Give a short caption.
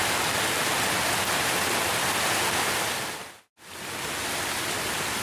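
Heavy rain falling steadily, a dense even hiss of drops.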